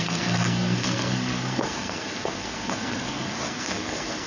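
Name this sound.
paper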